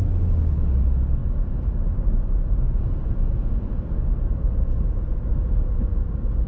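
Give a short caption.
Cabin sound of an Audi A6 C6's 2.4-litre petrol V6 under way: a steady low engine drone mixed with tyre and road rumble, the engine note shifting a few times.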